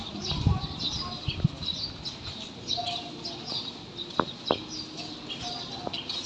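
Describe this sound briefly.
Small birds chirping repeatedly in short high calls.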